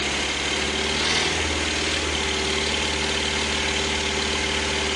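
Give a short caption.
A borehole drilling rig's engine running steadily.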